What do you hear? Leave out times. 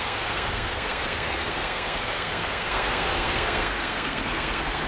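Torrential, wind-driven rain pouring down in a steady loud rush.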